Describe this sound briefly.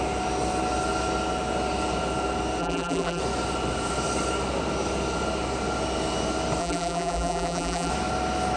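Boeing 777-200 jet airliner giving a steady turbine whine, several high held tones over a broad rumble.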